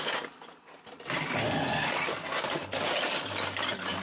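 Hands rummaging through a box of loose plastic miniature-kit parts and sprue, the pieces clattering against each other, starting about a second in, with one sharper click near the middle.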